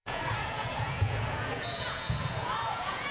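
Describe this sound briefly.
Volleyball game in a large echoing gym: players and spectators shouting and calling out over one another, with irregular thuds of ball contacts and feet on the court.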